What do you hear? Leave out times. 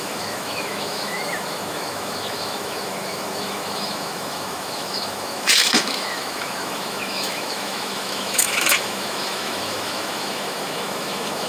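Bear Grizzly recurve bow shooting arrows: the sharp snap of the Dacron string on release.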